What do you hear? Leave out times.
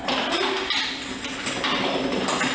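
Pilates reformer springs being changed down to one red spring: metal hooks and springs clinking and rattling against the frame in a run of taps and knocks.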